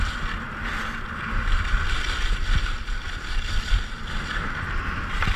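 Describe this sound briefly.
Skis scraping and hissing over hard-packed piste snow at speed.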